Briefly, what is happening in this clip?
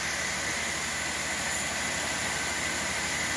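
Band sawmill running and cutting lengthwise through a large log: a steady, even machine hum with a steady high tone over it.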